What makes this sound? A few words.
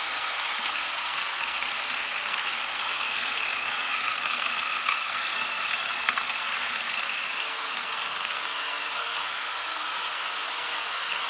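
chainsaw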